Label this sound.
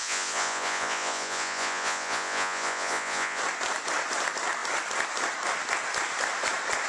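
applause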